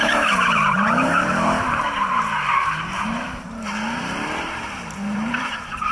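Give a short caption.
Chevrolet Corvette's V8 spinning donuts.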